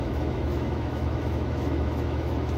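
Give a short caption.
Shaving brush working soft soap lather onto a face, faint bristly strokes over a steady low hum of room noise.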